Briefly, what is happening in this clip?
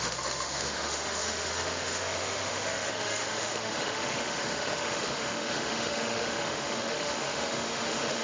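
Bizon Z056 Super combine harvester running, its six-cylinder diesel engine and threshing machinery heard up close from on top of the machine.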